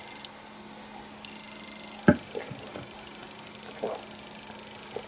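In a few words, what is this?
beer glass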